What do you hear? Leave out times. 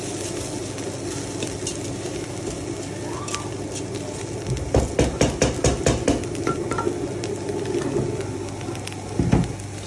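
Rice and carrots frying and being stirred in a non-stick pan, with a utensil knocking against the pan in a quick run of about eight clicks and a few single knocks.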